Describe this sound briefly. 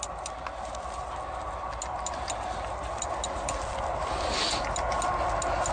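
Footsteps crunching in dry grass stubble: scattered light clicks in small clusters.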